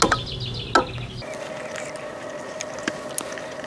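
Two sharp clicks about a second apart as hand wire strippers bite through and pull off the cable insulation. A bird chirps quickly in the background early on.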